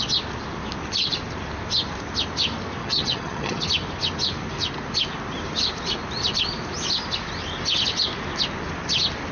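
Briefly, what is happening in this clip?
Eurasian tree sparrows feeding from a hand of millet, close up.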